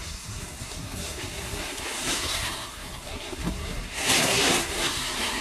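Wind buffeting the microphone in an uneven low rumble. About four seconds in comes a louder hiss lasting under a second, a snowboard edge scraping across slushy snow.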